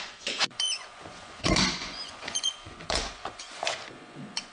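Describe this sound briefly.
Stiff leather boot uppers being handled, flexed and set down on a workbench: rustling and scattered knocks and thunks.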